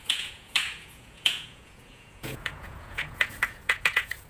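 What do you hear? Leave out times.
Handheld vegetable peelers scraping the skin off green papayas.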